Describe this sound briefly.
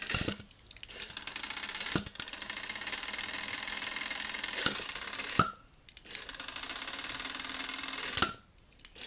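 Hexbug BattleBots Tombstone toy's small electric motor spinning its 3D-printed asymmetric blade, a steady high whine that stops and starts again several times. Sharp knocks come in between as the blade strikes a styrofoam block and the arena.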